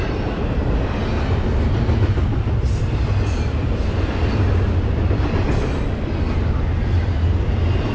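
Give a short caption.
Freight train rolling past close by: a steady low rumble with a continuous clickety-clack of wheels over rail joints.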